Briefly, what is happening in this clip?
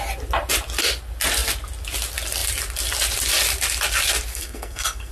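Clear plastic packaging bag crinkling as a small part is pulled out of it, with scattered sharp clicks.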